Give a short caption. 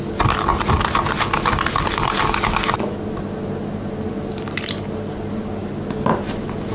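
Wire whisk beating matcha, sugar and hot water in a glass bowl.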